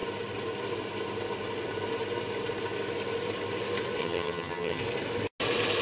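Grated tomatoes with onion and peppers simmering in a covered frying pan under a glass lid: a steady bubbling hiss. Near the end the sound drops out for an instant and comes back louder.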